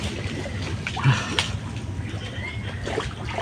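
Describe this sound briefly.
Shallow muddy swamp water sloshing and splashing as a man wades and moves his hands through it.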